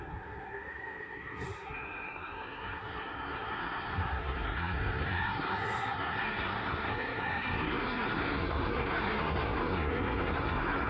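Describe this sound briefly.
Airliner engines on final approach, growing steadily louder as the aircraft comes over and lands.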